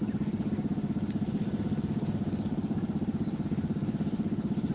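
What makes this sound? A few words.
rooster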